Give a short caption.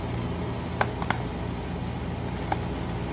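Steady hum of an ice cream roll machine's refrigerated cold plate running.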